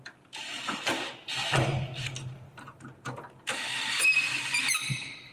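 Brushless cordless drill/driver running in two bursts, driving long screws into a threaded metal mounting bracket to tighten them. The second run's whine falls in pitch as the motor stops.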